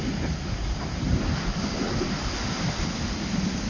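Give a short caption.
Wind buffeting the microphone over the wash of ocean waves: a steady rushing rumble.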